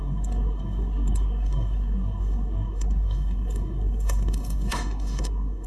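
Clear photopolymer stamps and their plastic backing sheet handled against an acrylic stamp block: scattered small clicks and crinkles of plastic, with one sharp click about four and a half seconds in, over a steady low hum.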